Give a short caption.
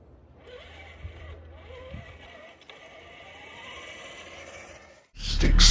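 Electric motor and gears of an RC4WD Toyota pickup scale RC truck whining, the pitch rising and falling as the throttle is worked, over a steady low rumble.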